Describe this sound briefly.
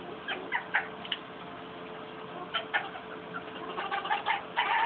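Chickens clucking: a few short clucks.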